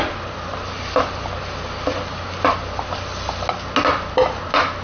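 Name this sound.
stir-frying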